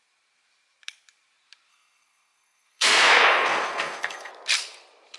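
Pump-action shotgun firing one round of number 7 birdshot: a loud blast about three seconds in that rings on and fades over a second or so. About a second and a half after the blast comes a sharp clack.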